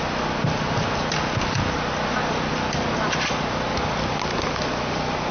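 Outdoor background with short, high-pitched chirps repeating in small clusters, and a few sharp clicks scattered among them.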